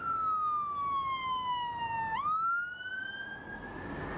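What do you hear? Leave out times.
Fire truck sirens.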